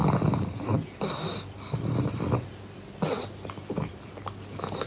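A pug's snuffly, noisy breathing as it sniffs at a person's fingers after a treat, in short irregular bursts.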